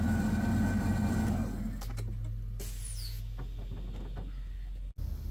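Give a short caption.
Horizontal metal-cutting bandsaw running with a steady hum and whine as it finishes cutting a clevis off a hydraulic cylinder rod through the weld.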